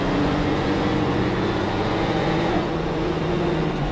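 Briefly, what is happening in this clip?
Rear-mounted Mercedes-Benz OM 407 h naturally aspirated inline-six diesel of a city bus, heard from inside the cabin.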